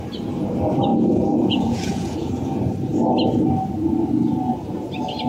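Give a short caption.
Distant Airbus A320 airliner on approach.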